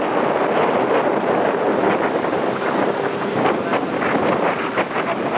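Strong gale-force wind blowing across the microphone: loud, continuous wind noise, with sharper gusty buffets in the second half.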